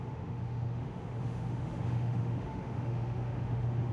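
A steady low hum over even background noise, with no distinct events.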